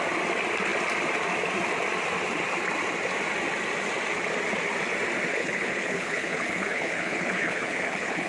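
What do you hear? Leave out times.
Small stream cascading over rocks: a steady rush of running water.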